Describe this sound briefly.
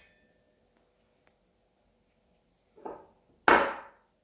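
Metal hand tools and engine parts clacking against a wooden table as they are handled and set down: a few sharp knocks, each with a short ring.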